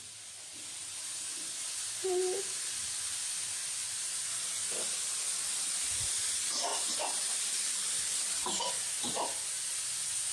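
A steady hiss rises over the first couple of seconds and then holds. A short hummed voice comes about two seconds in, and a few brief sharp sounds come in the second half.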